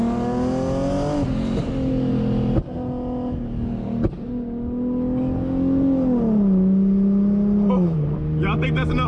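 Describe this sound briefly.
Tuned Infiniti G37 sedan's 3.7-litre V6 with a full single-exit aftermarket exhaust, heard from inside the cabin while driving: the engine note climbs in pitch under throttle, drops, and climbs again several times, with steadier held stretches between.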